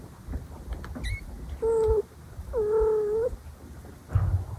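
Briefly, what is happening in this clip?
Kittens mewing.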